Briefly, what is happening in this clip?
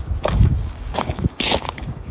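Footsteps crunching on a loose slate and gravel path at a walking pace.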